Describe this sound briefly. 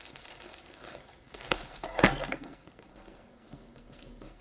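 Clear plastic bag crinkling and rustling as a spinning reel is pulled out of it.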